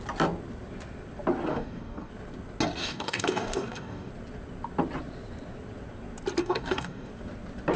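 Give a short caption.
Tomato juice scooped with a metal cup and poured into a strainer bag over a pot.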